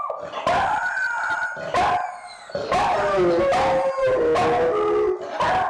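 Several pet dogs, among them a yellow Labrador retriever, howling together in long held, wavering howls. From about two and a half seconds in, several voices overlap at different pitches.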